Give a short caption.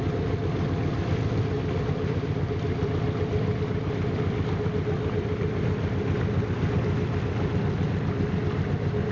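A small open boat's motor running steadily under way, with an even, fast pulsing.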